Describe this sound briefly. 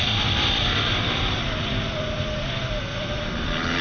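Motorcycle engine heard from an onboard camera while riding at speed, with a steady rush of wind over the microphone.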